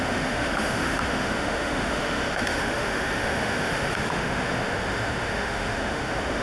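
Steady distant roar of fracking equipment on the well pad, with a few short sharp clicks scattered through it.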